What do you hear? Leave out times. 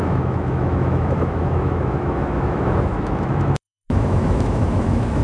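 Steady low rumble inside a car's cabin: the car's road and engine noise.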